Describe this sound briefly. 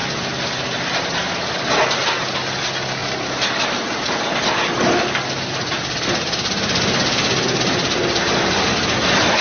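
Electric-motor-driven tub-type tree root and stump grinder running with a steady hum.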